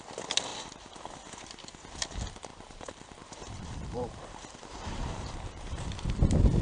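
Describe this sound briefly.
Footsteps swishing and crunching through tall, dry, matted grass and weeds as a hunter walks the field, heard up close on the camera.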